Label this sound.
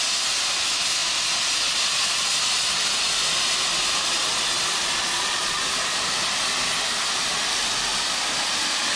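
steam locomotive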